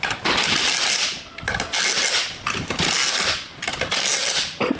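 Cordless power driver running in about four short bursts, each under a second, with a fast rattle, as it drives the bolts that hold a pump's body casing, then a few clicks near the end.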